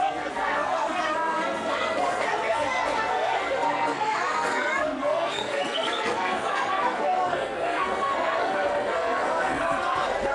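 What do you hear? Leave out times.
Many people talking at once: a steady babble of spectators' chatter, with no single voice standing out.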